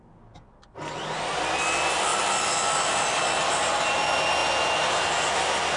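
Table saw switched on about half a second in and running steadily while a crosscut sled pushes a plywood strip past the blade, shaving a fraction of a millimetre off its jigsaw-rough edge; switched off near the end and winding down.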